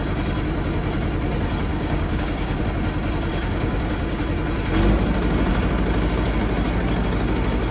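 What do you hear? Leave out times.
John Deere 410E backhoe loader's diesel engine idling steadily.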